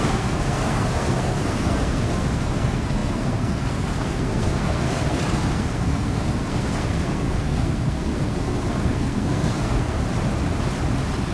Lithuania, Nemeiksciai, at the dam
spring waters are furiuos